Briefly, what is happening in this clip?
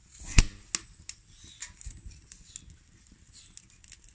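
A wood fire crackles faintly in a small steel stove made from a helium tank.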